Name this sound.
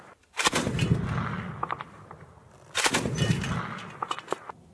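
machine gun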